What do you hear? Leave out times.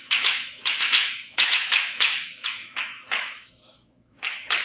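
Chalk writing on a blackboard.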